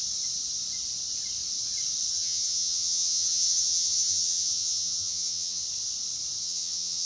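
A chorus of Brood X 17-year periodical cicadas: a dense, steady, high-pitched drone of many males singing at once, swelling slightly toward the middle.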